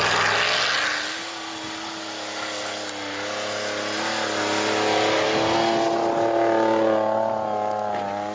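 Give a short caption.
Off-road Jeep engines revving hard while climbing through deep snow.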